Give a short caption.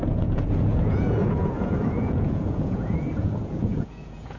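Thunder with rain.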